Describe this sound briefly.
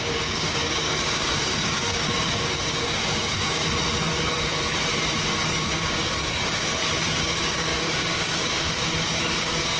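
Biomass hopper wagons of a freight train rolling past, a steady rumble with the rattle of wheels on rail.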